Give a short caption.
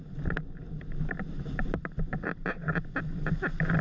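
A 116-litre freestyle/wave windsurf board planing over choppy water, heard close up: wind buffets the microphone and the hull slaps the chop in quick, irregular knocks. It ends in a heavy burst of spray and splashing as the rig goes over.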